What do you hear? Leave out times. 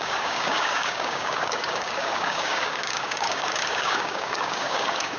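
Small waves lapping against a concrete boat ramp and rocky lake shore: a steady, soft wash of water with faint crackles.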